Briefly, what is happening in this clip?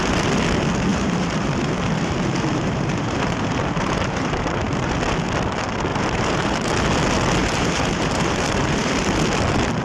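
A vehicle driving on a mountain road.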